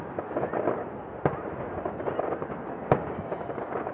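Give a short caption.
Aerial fireworks bursting in rapid succession: a dense, continuous run of bangs and crackles over a steady rumble.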